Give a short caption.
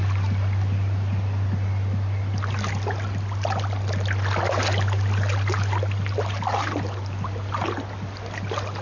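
Shallow river water running over a sandy, weedy bed, with small splashes and trickling.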